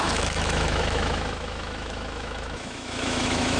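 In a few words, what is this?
car tyre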